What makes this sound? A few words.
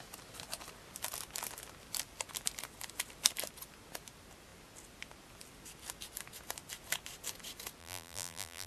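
wrapper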